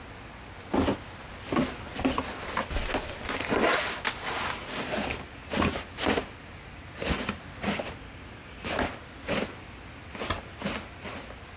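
Laundry basket being handled: a quiet, irregular series of short knocks, taps and brief rustles, bunched together in the first few seconds and then spaced out by short pauses.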